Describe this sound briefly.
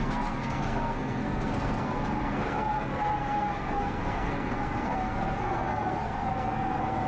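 MTZ-1221 Belarus tractor's six-cylinder turbodiesel running steadily on the move, heard from inside the cab, with scattered clicks and rattles.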